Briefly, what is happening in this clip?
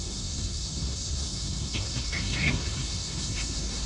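Steady high-pitched drone of insects, with a few brief faint chirps and clicks.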